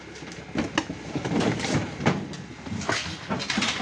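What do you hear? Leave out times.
Plastic bag liners crinkling and cardboard boxes being handled and knocked, an irregular clatter of crackles and thumps.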